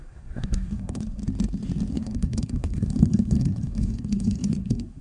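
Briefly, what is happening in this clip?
Long fingernails and fingertips scratching and rubbing across the metal mesh grille of a Blue Yeti microphone, heard through that same mic: a low, rumbling scratch with many sharp nail clicks, easing off for brief moments now and then.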